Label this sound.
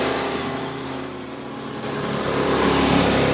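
vacuum cleaner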